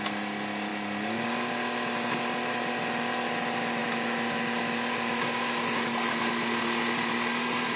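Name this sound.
car engine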